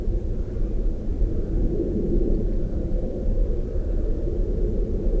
Sounds of the Night, Malvern Hills, Worcestershire, UK - Night
Natural, man-made and mysterious sounds from an overnight recording on the Malvern Hills.
MixPre 3 with 2 x Sennheiser MKH 8020s
England, United Kingdom, 9 March 2019